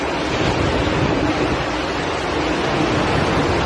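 Wind of a close tornado blowing, a loud, steady rushing noise, with wind buffeting the phone's microphone.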